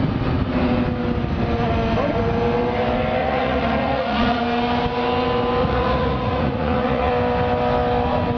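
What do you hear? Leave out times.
Yamaha FZ6's inline-four engine running at highway cruising speed, its note mostly steady with slow rises and falls in pitch as the throttle changes, under a rush of wind noise.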